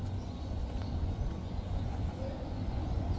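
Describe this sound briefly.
Town street ambience.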